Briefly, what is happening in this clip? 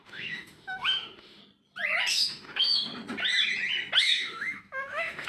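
Indian ringneck parakeet calls: a rapid, almost unbroken run of short, high, harsh calls.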